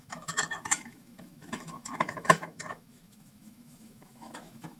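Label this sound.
handling noise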